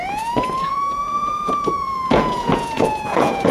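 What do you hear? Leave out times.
A siren wailing in a repeating cycle.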